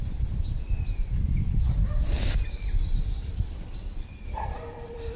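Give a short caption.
Birds chirping over a low, uneven rumble of wind on the microphone.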